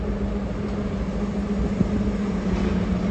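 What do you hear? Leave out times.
Diesel locomotive (a JR Hokkaido DE15) with its engine running in a steady hum, along with train and rail noise.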